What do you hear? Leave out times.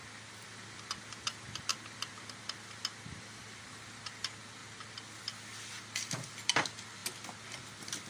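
Small metallic clicks and knocks from handling the connecting rod and its bearing cap on the crankshaft journal and rod bolts of a Nissan MR18 engine.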